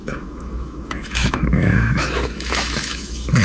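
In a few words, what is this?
bong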